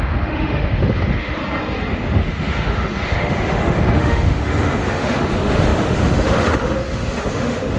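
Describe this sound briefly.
Twin-engine jet airliner on approach to land, passing low overhead.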